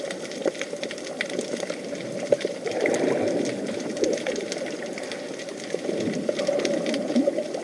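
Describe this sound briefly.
Underwater ambience picked up by an action camera in its waterproof housing: a steady muffled low rushing sprinkled with many small clicks and crackles.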